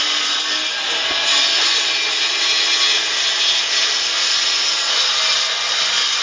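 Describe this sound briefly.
Circular saw running under load, ripping one long continuous cut through a thin plywood board along a straight-edge guide, trimming a homemade track-saw jig's base to the blade line.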